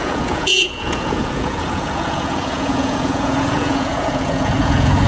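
Steady road and engine noise from a moving vehicle, with one short, sharp horn toot about half a second in; a steady engine hum carries on afterwards.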